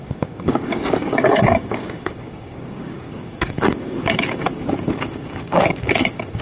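Hands handling a plastic DVD case and turning it over, giving a string of short clicks, taps and rustles with a pause in the middle.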